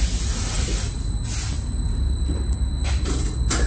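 Steady low hum with faint, thin high-pitched tones over it and a few soft clicks; no engine is running.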